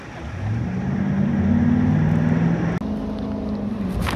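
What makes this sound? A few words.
jet boat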